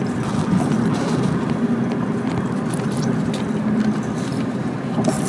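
Steady low rumble inside a car's cabin: the car's road and engine noise, with no voice over it.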